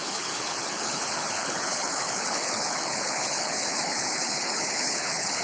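A fast river rushing steadily over rocks and through rapids.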